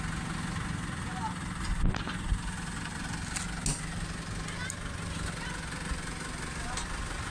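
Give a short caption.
An engine running steadily at idle, with faint voices in the first part.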